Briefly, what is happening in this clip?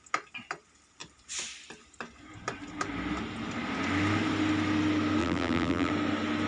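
Minced garlic frying in oil in a wok.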